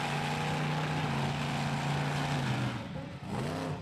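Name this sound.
monster truck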